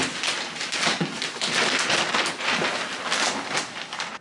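Gift-wrapping paper rustling and crackling in a quick run of crinkles as it is unrolled and pulled over a large cardboard box, stopping abruptly near the end.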